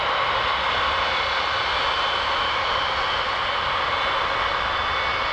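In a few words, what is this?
jet engine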